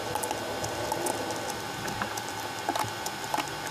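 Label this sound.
mouse clicks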